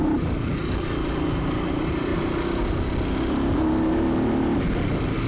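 Trail motorcycle's engine running under way, loud and steady, with wind rushing over the microphone.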